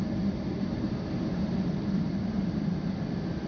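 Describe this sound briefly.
Steady cabin noise of a twin-engine jet airliner in descent: the engines and the airflow past the fuselage make an even, low rumble, heard inside the cabin over the wing.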